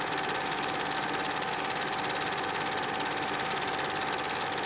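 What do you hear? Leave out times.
Film projector running steadily: a constant mechanical whir and clatter with a steady hum-like tone, unchanging throughout.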